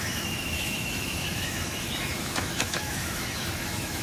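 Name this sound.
crow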